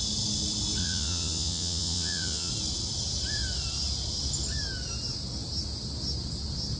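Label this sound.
insects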